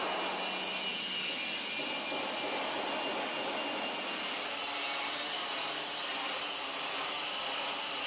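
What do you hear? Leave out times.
Steady abrasive scraping and rubbing of steel being worked, with faint steady tones underneath.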